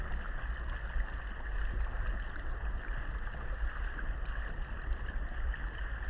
R. da Igreja, Furnas, Portugal - Parque Terra Nostra
Recording Terra Nostra Park water .Azores - Recording in the frame of the project "Terra Nullius" artistic residency @ Arquipélago with Paula Diogo.
hydrophone . recording with a Sound Device. by João Bento.
São Miguel, Açores, Portugal, 9 September 2020